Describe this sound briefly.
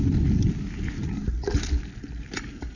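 Wind buffeting the bike-mounted camera's microphone, with tyre noise and scattered clicks and rattles from a mountain bike riding over pavement and a dirt trail.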